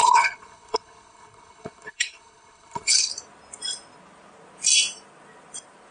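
Kitchenware being handled: about six short, separate clinks and taps, the loudest at the start and about four and a half seconds in.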